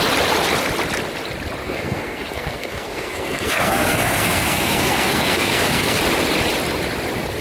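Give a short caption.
Small sea waves breaking in the shallows and washing up the sand.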